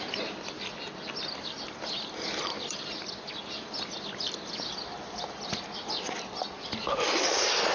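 Close-miked eating sounds: chopsticks working a ketchup-covered rolled omelette and wet chewing, with many small clicks and smacks. About six and a half seconds in comes a louder, longer rush of mouth noise lasting about a second.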